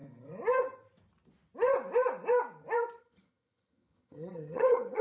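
Beagle barking in short, pitch-sliding calls: one rising call near the start, a quick run of four barks about two seconds in, then a few more near the end.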